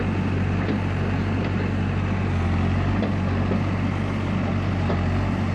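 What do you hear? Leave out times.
Hidromek backhoe loader's diesel engine running steadily as the machine digs a trench with its rear backhoe arm.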